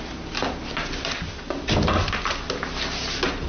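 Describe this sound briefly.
Scattered small clicks and rustles.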